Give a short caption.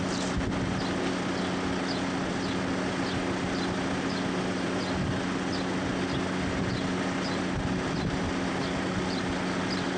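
Level-crossing warning bell ringing on and on while the barriers are down.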